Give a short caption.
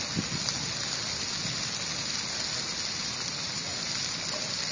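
Cutthroat grass burning: a steady crackling hiss from the flame front with scattered sharp pops.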